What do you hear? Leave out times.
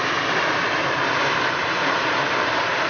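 Airliner on approach to land, flying past.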